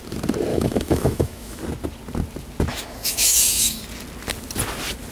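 Gloved hands twisting the cap of a plastic Coca-Cola bottle, with small crinkles and clicks, then a short hiss of gas escaping about three seconds in as the seal breaks. The hiss is the carbonation of a Coke that was shaken up and chilled in freezing air being released.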